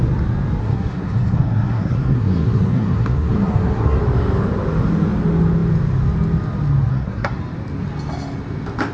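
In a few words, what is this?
traffic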